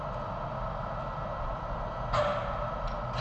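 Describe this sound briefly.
Refuse crane's grab bucket over an incinerator feed hopper: a steady mechanical hum of the plant and crane, broken by a few sharp creaks and clicks.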